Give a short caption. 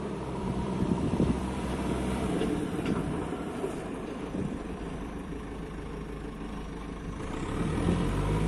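JCB 3CX backhoe loader's diesel engine running.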